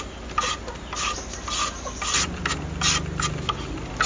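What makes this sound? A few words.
vegetable peeling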